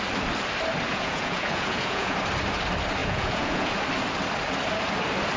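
Heavy rain falling steadily, an even, unbroken hiss.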